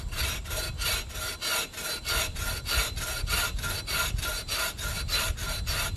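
Collapsible H-type buck saw cutting through a log, worked back and forth by two people, its teeth rasping in a fast, even rhythm of strokes.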